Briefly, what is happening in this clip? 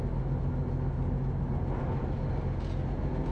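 Fishing boat's engine running steadily, a loud constant low drone.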